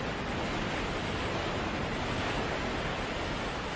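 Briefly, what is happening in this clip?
Sea surf.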